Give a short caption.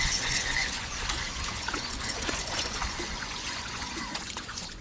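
Water splashing and trickling.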